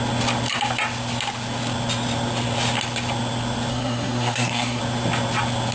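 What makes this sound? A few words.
parts handling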